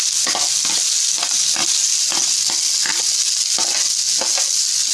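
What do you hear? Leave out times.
Sliced onions sizzling in hot oil in a frying pan, a steady hiss, while a steel spatula scrapes them off a plastic tray and stirs them.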